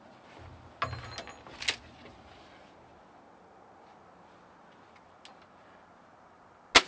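Gamo Swarm Magnum .22 break-barrel air rifle fired once, a single sharp shot near the end; the pellet leaves at about 924 feet per second, below the speed of sound. Before it, the rifle is handled: a rattle and a click about a second or two in.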